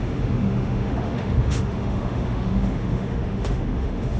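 Downtown street ambience: a steady low rumble of traffic with a vehicle engine hum, and a couple of short sharp clicks.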